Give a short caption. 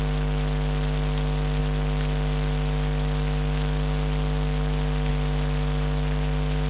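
Steady electrical mains hum with a faint hiss, unchanging throughout.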